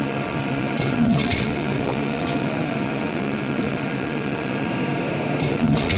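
Swing-arm clicker press cutting leather with a steel die: two short thumps, about one and a half seconds in and again near the end, as the press head comes down on the die, over a steady machine hum.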